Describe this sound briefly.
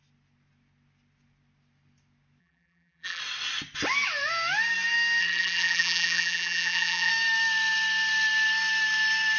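Air-powered belt sander starting up.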